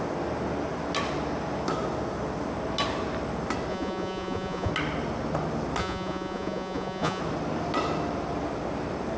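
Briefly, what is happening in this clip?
Badminton rackets striking shuttlecocks over and over in a multi-shuttle drill: sharp hits with a short echo.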